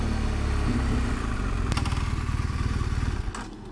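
2016 BMW R1200GS Adventure's boxer-twin engine running as the motorcycle rolls slowly into a parking lot, with a single click about two seconds in. The engine sound cuts off abruptly about three and a half seconds in as the bike is stopped, leaving only a faint low hum.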